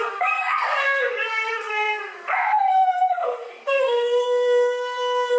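Siberian husky 'talking' in a string of short rising and falling yowls, then holding one long steady howl from about three and a half seconds in.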